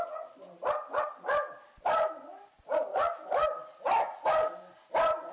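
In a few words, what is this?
dog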